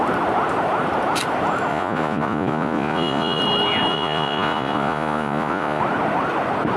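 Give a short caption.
Distant fireworks going off as scattered sharp bangs, about eight of them spread irregularly, over a steady warbling background din.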